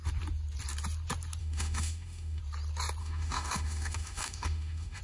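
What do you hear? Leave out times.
Ears of corn being packed into a woven plastic feed sack: the sack rustles and crinkles, and the cobs knock together in scattered, irregular clicks.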